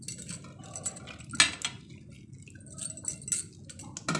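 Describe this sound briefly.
Wet cauliflower florets being set one by one into an empty aluminium kadai, making irregular soft taps and clinks against the pan with a few drips of soaking water.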